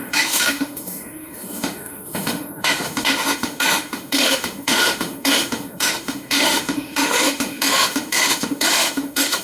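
Slotted steel spatula scraping and turning nearly dry biryani rice in a metal pot, clinking against the pot in quick rhythmic strokes with a short ringing after each. The strokes are slower at first and settle to about three a second from about two and a half seconds in.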